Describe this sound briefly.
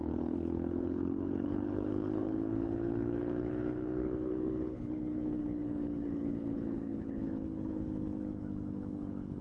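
Motorcycle engine heard from the rider's seat: the pitch falls as the bike slows, with two short louder blips along the way.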